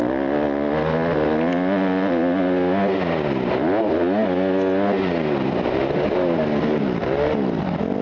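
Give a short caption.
Motocross dirt bike engine at race pace, revving up and dropping back again and again as the rider works the throttle and gears around the track.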